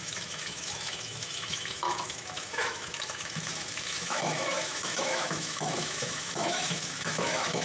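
Sliced onions sizzling in hot oil in a kadhai. From about halfway on, a spatula stirs them with repeated scraping strokes against the pan.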